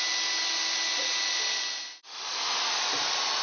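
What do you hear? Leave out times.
Handheld electric drill running steadily at full speed, boring a hole through a flat metal strip.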